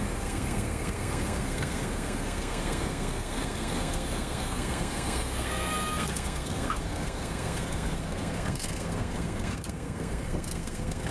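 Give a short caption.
Cessna 177B Cardinal's four-cylinder Lycoming engine and propeller droning inside the cabin on the landing approach.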